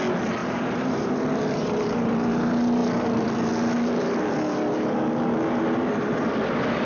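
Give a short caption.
A pack of NASCAR Sprint Cup stock cars racing past at speed, their V8 engines a loud, continuous din of overlapping engine notes rising and falling as cars go by.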